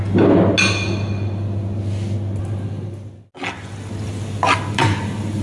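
Metal spatula stirring spring onions in an aluminium frying pan, with a few sharp clinks of the spatula against the pan, the loudest a pair about half a second apart near the end.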